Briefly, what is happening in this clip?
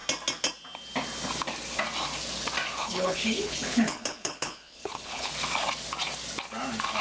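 A plastic ricotta tub knocking and scraping against a stainless steel mixing bowl as the cheese is emptied in, with a wire whisk clinking in the bowl. A steady sizzle of ground turkey browning in a frying pan runs underneath.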